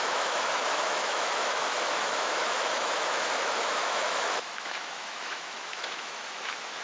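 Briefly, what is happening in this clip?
Shallow river rushing over a bed of rocks and boulders, a steady even rush.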